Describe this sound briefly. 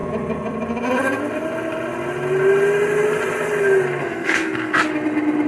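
Sumore 7x14 mini lathe running with its new 4-inch three-jaw chuck.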